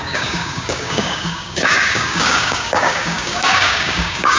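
Pickleball paddles striking a hard plastic pickleball during a rally: three sharp pops a second or so apart, the last the loudest, in a large indoor hall.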